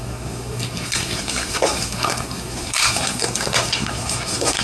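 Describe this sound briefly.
Small paper ballot slips being handled and folded, a light scattered rustling and crinkling with a few small clicks and taps, over a faint steady hum.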